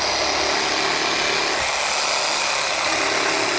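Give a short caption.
Festool PSC 420 Carvex 18V brushless cordless jigsaw running with its blade stroking, pushed down onto its clear plastic splinter guard so the blade cuts the guard's slot to fit.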